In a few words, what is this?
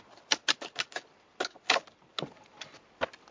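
wooden planks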